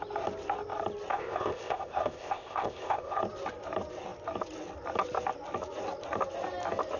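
Stone muller rocked and ground across a flat stone grinding slab (shil-nora), mashing wet mustard seeds and green chillies into paste: regular stone-on-stone knocks and scrapes, about three a second.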